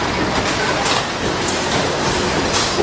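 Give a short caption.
Zipper carnival ride's machinery running with a steady rumble and rattle as its cages are moved round past the loading platform, with scattered metal clicks and clanks.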